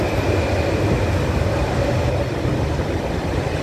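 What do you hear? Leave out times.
Passenger coaches rolling past on the rails with a loud, steady rumble of wheels.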